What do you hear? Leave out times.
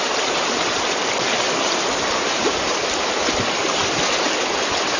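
Fast river water running over boulders in shallow rapids: a steady, even rush of water.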